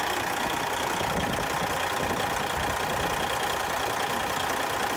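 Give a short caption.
Detroit Diesel Series 60 12.7-litre inline-six turbo diesel idling steadily in the truck, with a steady whine over the engine noise.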